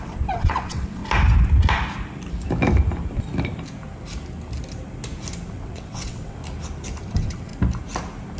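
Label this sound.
knife chopping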